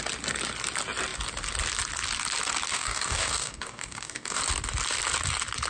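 Clear plastic packaging crinkling and rustling as hands slide small plastic bags of diamond painting drills back into it, with a brief lull about three and a half seconds in.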